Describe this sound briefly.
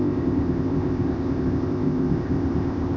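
Aquarium pump running: a steady low hum with a constant droning tone and no change throughout.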